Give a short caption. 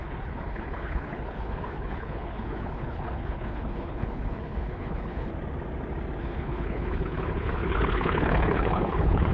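Class 37 diesel locomotives working a railhead treatment train past.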